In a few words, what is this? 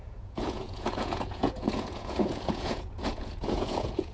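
plastic bag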